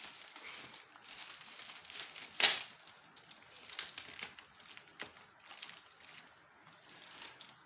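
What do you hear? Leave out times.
Plastic wrapping on a large flat package crinkling and rustling as it is pulled and torn off by hand, in irregular spells.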